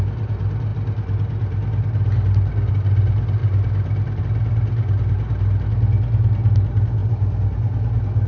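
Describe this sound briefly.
Motorcycle engine idling steadily after being started with the remote of an aftermarket security alarm.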